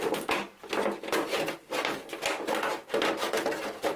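Scissors cutting through the wall of an HDPE plastic milk jug: a run of crisp snips and crackles of the stiff plastic, about two to three a second.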